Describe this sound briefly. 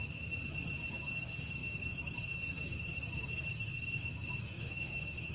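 Steady, high-pitched insect drone in two even tones, unchanging throughout, over a constant low rumble.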